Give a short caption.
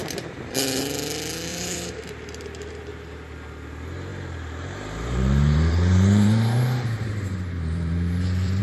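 Sports cars accelerating away one after another, their engines revving up in repeated rising pulls through the gears. A blue Chevrolet Camaro goes first.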